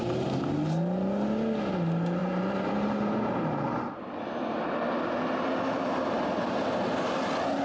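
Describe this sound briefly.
BMW M240i's turbocharged 3.0-litre straight-six accelerating hard from a standstill, its pitch climbing and dropping back at each upshift. Later the engine settles to a steadier note that rises and falls gently as the car drives on.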